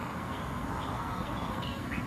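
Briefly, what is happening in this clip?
Birds chirping in short calls over a steady outdoor background hum.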